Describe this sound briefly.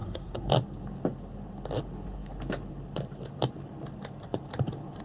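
A hand handling a radio-controlled buggy's wheel and chassis parts.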